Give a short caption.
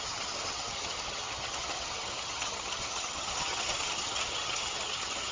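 Food frying in a pan: a steady sizzle with a few faint pops.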